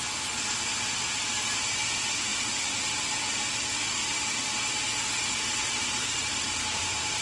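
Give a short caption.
Vertical band saw of a sawmill headrig running steadily and ripping boards from a log: an even, hissing machine noise with a faint constant whine.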